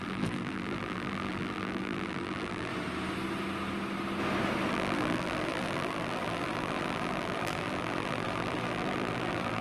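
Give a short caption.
Steady engine noise from heavy vehicles or machinery: a low, even hum with a few short clicks.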